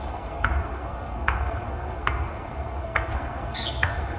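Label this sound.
footsteps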